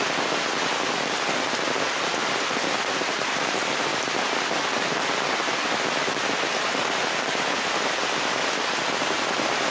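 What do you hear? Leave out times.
Heavy rain falling steadily, a dense, even hiss that holds at one level throughout.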